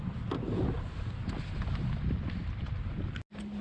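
Small sailboat motoring at top speed on its outboard: a steady low rumble of wind on the microphone and water along the hull. The sound drops out for a moment near the end.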